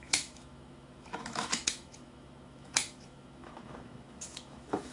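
Kitchen scissors snipping through braised seafood on a plate: a handful of short, sharp snips, spaced out, with a quick cluster of them about one and a half seconds in.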